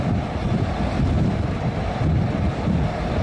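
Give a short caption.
ISAP 11th-generation electric train running along open track: a steady rumble of wheels on rails, with wind buffeting the microphone at the open window.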